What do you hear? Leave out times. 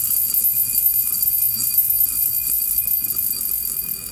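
Mechanical alarm of a Jaeger-LeCoultre Master Compressor Memovox wristwatch going off: the alarm hammer buzzing against the case.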